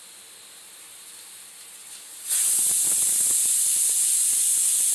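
Pigeon pressure cooker's weight valve letting off a whistle: a faint hiss of steam, then about two and a half seconds in a sudden loud, steady blast of escaping steam with the weight fluttering, the sign that the cooker has come up to full pressure.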